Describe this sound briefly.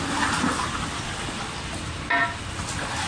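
Raw chicken pieces sizzling and being stirred in hot oil in a large aluminium pot.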